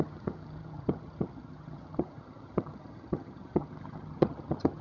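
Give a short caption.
Aerial fireworks bursting in quick succession.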